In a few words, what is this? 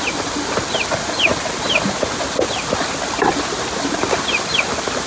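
bird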